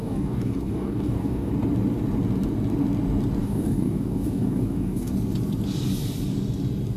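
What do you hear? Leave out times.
Nissan V36 Skyline 250GT's 2.5-litre VQ25 V6 and tyre rumble heard from inside the cabin while driving along at steady speed.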